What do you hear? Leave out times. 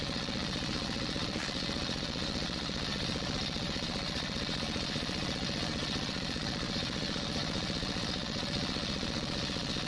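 Single-cylinder stationary diesel engine running at a steady, rapid beat, driving a large belt-driven circular saw blade.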